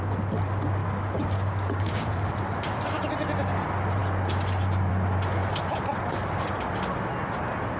Mountain blvd. Oakland - Daisy and Roy and the chickens - Mountain blvd. Oakland - Daisy and Roy and the chickens
goats Daisy and Roy fighting for their food, chickens also fighting for theirs